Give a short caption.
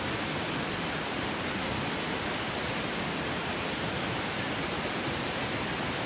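A river flowing, an even, steady rush of water.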